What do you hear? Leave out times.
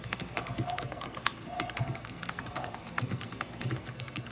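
Typing on a Vissles V84 wireless mechanical keyboard.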